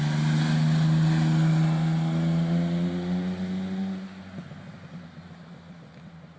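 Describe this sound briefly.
Small Suzuki hatchback's engine accelerating.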